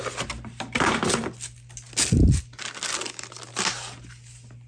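Plastic packaging crinkling and rustling in short scattered bursts as a plastic tray, cardboard box and bagged cables are handled and moved aside, with a dull thud about two and a half seconds in.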